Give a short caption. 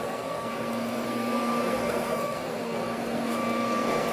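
1930s Norca Dustette 8015 hand vacuum running with a steady motor whine over the rush of its suction.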